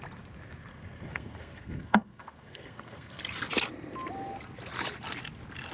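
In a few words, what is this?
footsteps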